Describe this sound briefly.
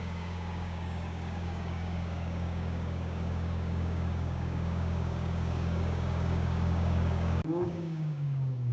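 Nissan Skyline GT-R R32's RB26 twin-turbo straight-six running on a chassis dyno: held at steady revs.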